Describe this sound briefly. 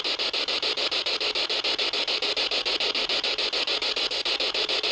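A steady, loud hiss like static, even throughout, with no pitch to it.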